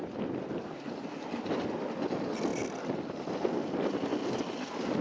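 Dog sled running over packed snow behind a husky team: a steady scraping rumble of the runners, with wind on the microphone.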